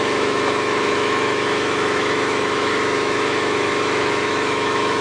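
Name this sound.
die grinder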